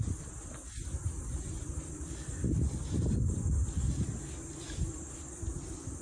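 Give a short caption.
Steady high-pitched chorus of crickets or similar insects, with a few low bumps and rumbles from the phone being carried along.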